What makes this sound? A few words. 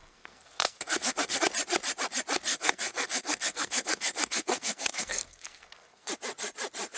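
hand saw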